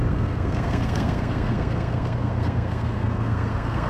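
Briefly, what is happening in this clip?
Road traffic noise.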